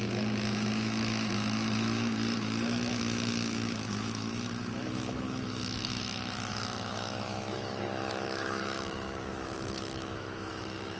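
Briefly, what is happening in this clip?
Model aircraft's ASP 400 engine, converted from glow fuel to petrol with a Walbro carburettor, running steadily as the plane sits and rolls on the ground. Its note shifts several times.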